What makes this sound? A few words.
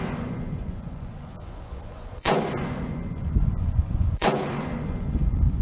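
rifle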